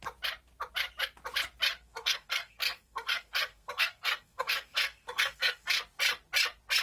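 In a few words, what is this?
chukar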